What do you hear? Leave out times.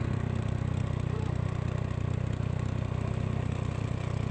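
Small boat engine running steadily at a constant speed.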